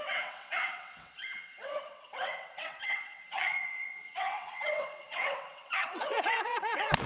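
Pack of beagles baying while running a rabbit, several voices overlapping in long bending calls. Near the end one dog breaks into quick, rising-and-falling yelps, about five a second, and a knock and low wind rumble hit the microphone.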